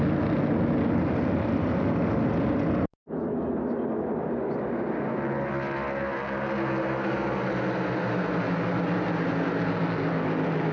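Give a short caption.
A field of NASCAR Cup Series stock cars lapping the oval, their pushrod V8 engines running loud.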